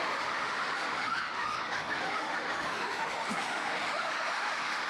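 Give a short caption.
Studio audience laughing, many voices overlapping in one long unbroken stretch.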